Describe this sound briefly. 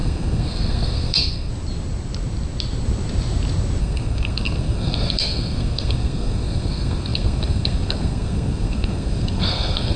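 Small metal clicks and light scraping as a motorcycle piston is worked onto its connecting rod with the wrist pin and snap ring being fitted.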